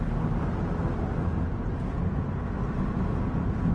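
Steady low rumble of a car's road and engine noise heard from inside the cabin as it drives downhill.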